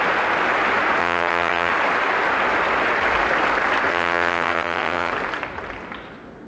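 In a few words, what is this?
audience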